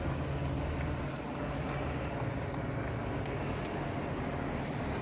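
Race-convoy cars and motorcycles driving slowly past close by, a steady low engine hum.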